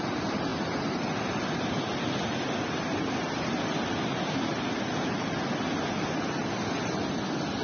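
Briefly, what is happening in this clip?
Water rushing through a weir's sluice gate and churning into whitewater below the concrete pier: a loud, steady roar of turbulent flow.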